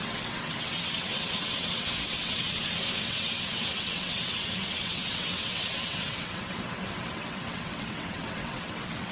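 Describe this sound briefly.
Bottled-water washing, filling and capping line running: a steady mechanical hum with hiss.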